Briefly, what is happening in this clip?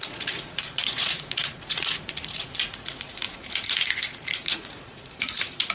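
Steel jaw-type gear puller jangling and clinking as it is handled and fitted over a small electric motor's rotor shaft.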